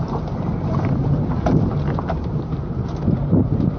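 Suzuki Sidekick 4x4 driving slowly over a rough dirt trail, heard from inside the cab: a steady engine hum with scattered knocks and rattles.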